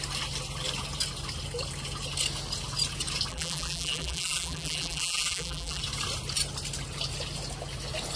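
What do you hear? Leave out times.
Flood water from the street trickling and pouring into a cleared storm drain, with short louder splashing rushes now and then.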